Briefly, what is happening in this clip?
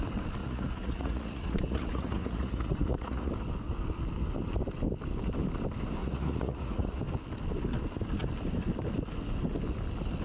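Mountain bike descending a dirt singletrack trail: wind rushing over the action camera's microphone as a steady, loud rumble, with tyre noise on the dirt and scattered short clicks and rattles from the bike.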